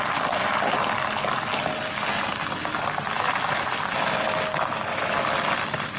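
Loaded log truck moving slowly over a gravel road: a steady, crackly noise of tyres on gravel, with faint whines coming and going.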